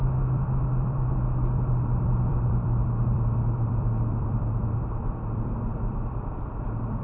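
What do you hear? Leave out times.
A car driving on an open road, heard from inside the cabin.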